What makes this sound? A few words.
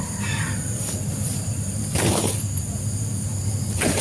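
rooster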